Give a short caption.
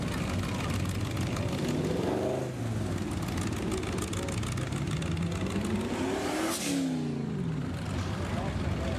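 Cruising cars with loud exhausts rumbling past at low speed.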